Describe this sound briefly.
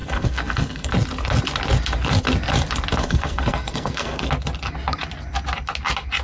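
Hand screwdriver clicking rapidly as it is turned, tightening the mounting screws of a newly installed Jabsco Par-Max fresh water pump.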